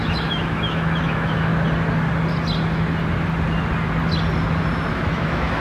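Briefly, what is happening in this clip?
Small birds chirping.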